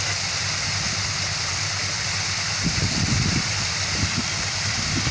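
Ring fountain's arched water jets splashing steadily into the basin, an even rushing hiss. An irregular low rumble comes in about halfway through.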